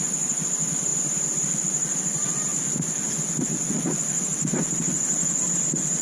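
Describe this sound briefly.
Steady high-pitched insect chorus from the lakeside vegetation.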